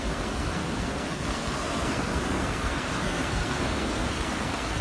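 Steady wash of sea surf and light wind, an even hiss with nothing standing out.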